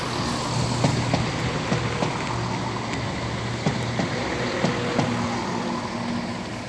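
CrossCountry Class 170 Turbostar diesel multiple unit running past at speed. Its underfloor diesel engine hums steadily, and the wheels click repeatedly over rail joints. The sound fades slowly near the end as the train draws away.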